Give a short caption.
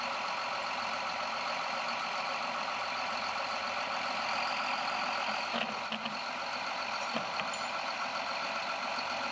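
Farm tractor's diesel engine running steadily at idle.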